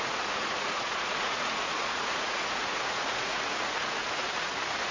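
Steady, even hiss of noise with no separate events in it.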